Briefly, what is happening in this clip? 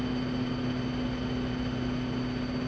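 Rotorway kit helicopter in flight, heard from inside the cockpit: engine and rotor drive running steadily with a constant low drone and a thin high whine.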